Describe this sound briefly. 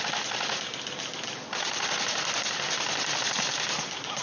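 Airsoft guns firing.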